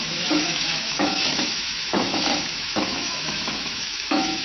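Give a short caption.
Chopped garlic sizzling in hot ghee as a tadka is fried.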